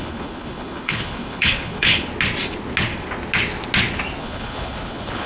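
Chalk writing on a blackboard: about ten quick, sharp taps as the chalk strikes the board, stopping about three and a half seconds in.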